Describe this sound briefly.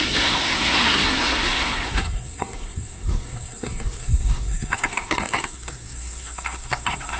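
Steady high-pitched insect drone.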